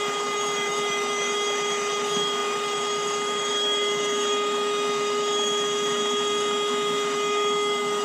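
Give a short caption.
DeWalt 20V Max cordless inflator's high-volume blower motor running with a steady whine as it fills the kayak's floor chamber. The raised pitch is the sign that the chamber is nearly full and pushing back.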